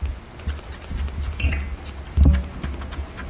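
Kitten suckling milk from a nursing bottle: quick soft wet clicks and smacks at the nipple, over a low rumble, with one dull thump about two and a half seconds in.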